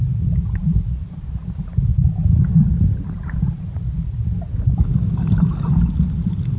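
Underwater ambience heard through a waterproof camera housing: a steady muffled low rumble of water moving against the housing, with a few dull thumps and faint ticking.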